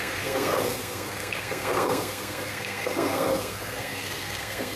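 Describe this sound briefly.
Mutton liver and masala frying in an open aluminium pressure cooker, sizzling steadily.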